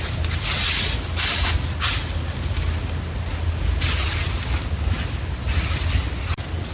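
Long dry grass rustling and swishing as a bundle of it is gathered and handled by hand, in several short bursts.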